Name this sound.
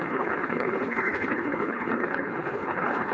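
radio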